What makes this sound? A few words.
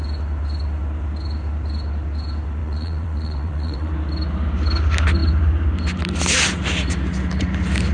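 crickets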